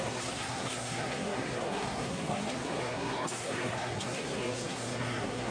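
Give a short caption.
Busy restaurant chatter over food sizzling on a teppanyaki griddle, with the chef's metal spatula clinking on the steel plate. A steady low hum runs underneath.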